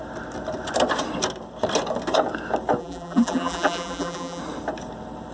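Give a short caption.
Computer cables being handled inside a desktop case: plastic power and SATA connectors pushed onto a hard drive, giving scattered clicks and rustling.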